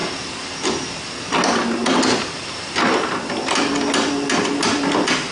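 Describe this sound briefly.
Canon PIXUS iX6830 inkjet printer starting a nozzle check pattern print.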